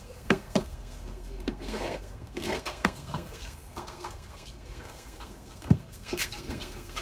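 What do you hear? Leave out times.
Wooden paddle working through damp fermented corn dough in a wooden trough: scraping, swishing strokes with several sharp wooden knocks against the trough.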